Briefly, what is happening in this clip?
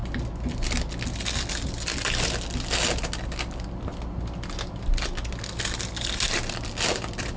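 Foil wrappers of 2022 Bowman Jumbo baseball card packs being torn open and crinkled, in repeated short bursts of rustling.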